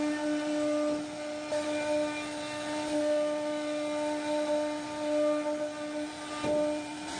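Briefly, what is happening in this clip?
CNC router spindle running at a steady high-pitched whine while its bit carves flutes into wood, the upper tones of the cut coming and going as the bit moves through the wood.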